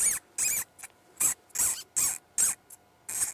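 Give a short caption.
Predator call playing a prey-in-distress sound.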